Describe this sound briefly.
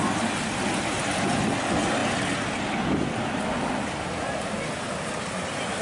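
Classic cars driving slowly past, engines running under the chatter of a crowd.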